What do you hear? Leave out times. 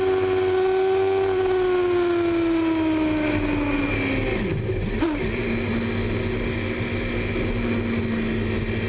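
Sport motorcycle engine heard on board while riding, its pitch rising and falling slowly as the rider opens and eases the throttle.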